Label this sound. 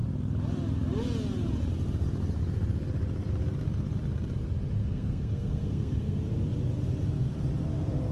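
siren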